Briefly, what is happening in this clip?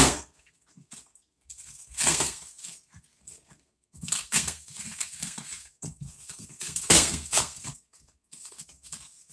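A cardboard box being torn open by hand.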